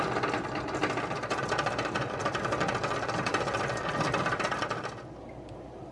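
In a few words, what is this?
boiling water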